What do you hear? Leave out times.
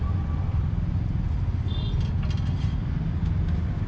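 Street traffic: a steady low rumble of passing motor vehicles.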